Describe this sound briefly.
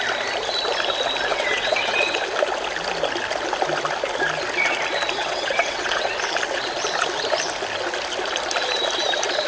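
Shallow rocky forest stream burbling and trickling over stones and pebbles, heard close to the water.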